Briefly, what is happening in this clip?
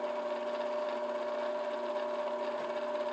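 Small benchtop metal lathe running with the spindle turning an acrylic pipe stem: a loud, steady motor and gear whine with several held tones over a hiss.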